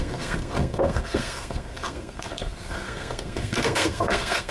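Paper rustling as a sketchbook page is turned by hand, a quick run of soft rustles near the end, after a few faint handling ticks.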